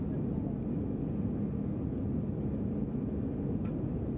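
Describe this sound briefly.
Steady engine and airflow noise heard inside the cabin of an Airbus A320 descending on approach.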